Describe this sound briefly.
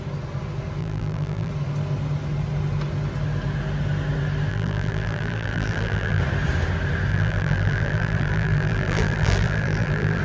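Metro train running along an elevated track, heard from inside the front car: a steady low hum and rumble.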